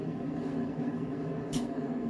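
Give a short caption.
A steady machine hum fills a small room, with five or so short sharp clicks and smacks spread through it, from fried chicken being torn apart and eaten by hand.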